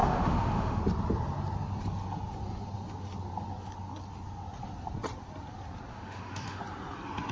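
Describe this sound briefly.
Cars passing close by on the roadway.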